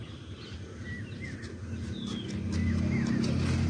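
Small birds chirping repeatedly in short calls. From about halfway through, a low engine hum grows steadily louder beneath them.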